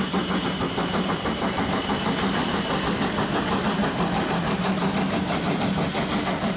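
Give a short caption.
Steam locomotive working past at speed.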